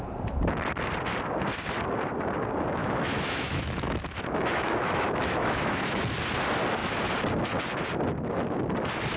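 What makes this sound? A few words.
wind noise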